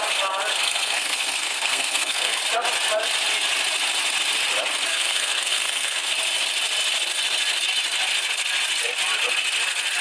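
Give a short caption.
Veteran car engines running as the cars drive off, heard as a steady rattling hiss, with faint snatches of voices from onlookers.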